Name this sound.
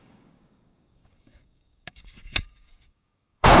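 rifle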